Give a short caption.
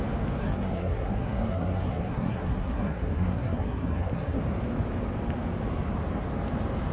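A large container ship's engines running as it passes close by: a steady low rumble with a faint steady hum above it.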